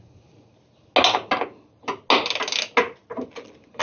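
A 10 mm socket ratchet clinking and clicking against metal as a bolt is worked loose: a string of irregular sharp metallic clicks starting about a second in.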